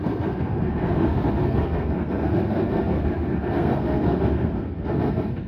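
Freight train cars rolling past on the track, a steady rumble of wheels on rail that starts to fade near the end as the last car goes by.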